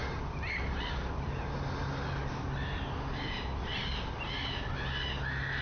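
Distant gulls calling: a scatter of short, faint cries, several overlapping, throughout.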